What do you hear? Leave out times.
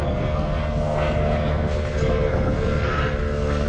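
A steady engine drone, an even stack of tones holding level, with a few light knocks over it.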